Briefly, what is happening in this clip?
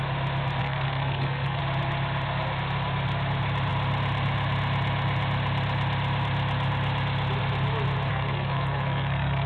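Loud, steady low mechanical hum that holds unchanged throughout, with a few faint clicks.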